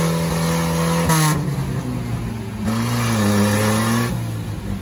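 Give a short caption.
UAZ off-roader's engine revving hard as the vehicle sits bogged in deep mud, the pitch climbing and falling back several times.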